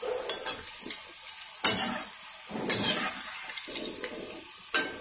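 Gulab jamun dough balls deep-frying in hot oil with a faint, steady sizzle, while a steel spoon stirring the oil clinks sharply against the metal kadai a few times.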